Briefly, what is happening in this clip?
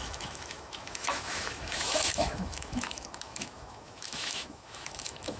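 Plastic wrapping crinkling and tearing as it is peeled off a sausage, in irregular crackles and clicks.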